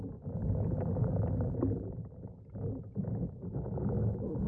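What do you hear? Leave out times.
Muffled underwater rumble and swishing of water as a manual pool vacuum head with hose is pushed across the pool floor, heard from under the water, swelling and easing with the strokes.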